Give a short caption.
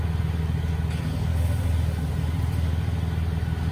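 Diesel engine of a Mercedes-Benz refuse truck running loudly and steadily as the truck manoeuvres.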